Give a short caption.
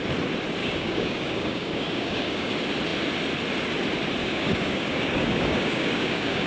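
Water pouring over a concrete spillway and churning in the pool below: a steady rush with no breaks, with some wind on the microphone.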